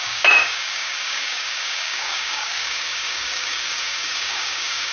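Sliced mushrooms, carrot and onion sizzling in oil in a frying pan: a steady soft hiss, with one short knock about half a second in.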